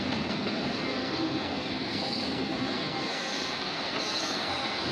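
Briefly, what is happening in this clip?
Autorack freight cars rolling past close by at speed: a steady, loud rumble and clatter of steel wheels on the rails.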